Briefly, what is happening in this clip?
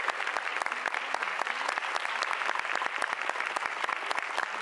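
Audience applauding a finished performance, many hands clapping densely and steadily.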